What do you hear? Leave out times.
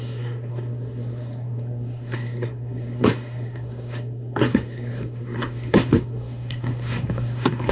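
Hard plastic clicks and knocks from a VHS cassette being set into its plastic clamshell case.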